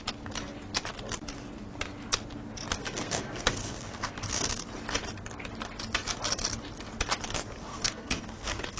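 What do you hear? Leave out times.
Poker chips clicking against each other as they are handled and shuffled in the fingers at the table: irregular light clicks throughout.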